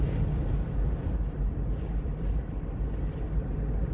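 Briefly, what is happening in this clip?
Steady low rumble of a car driving along a paved road, heard from inside the car: tyre, engine and wind noise.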